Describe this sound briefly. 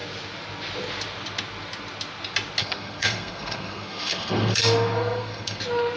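Scattered irregular clicks, taps and knocks from an opened computer power supply's metal case and circuit board being handled and set down on a desk.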